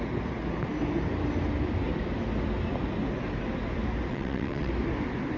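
Steady outdoor background noise with a low, fluttering rumble, and faint voices of people talking now and then.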